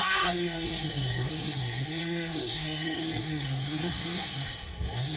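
A small engine running steadily in the background, its pitch sagging and wavering, dropping briefly about four and a half seconds in, then coming back up to a steady note.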